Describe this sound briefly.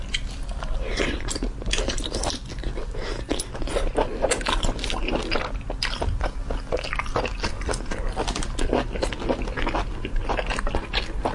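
Close-miked eating of cooked sea snail meat: steady biting and chewing with many sharp, wet mouth clicks throughout.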